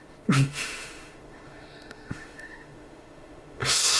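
A man's short vocal chuckle, falling in pitch, about half a second in, and a breathy laughing exhale near the end.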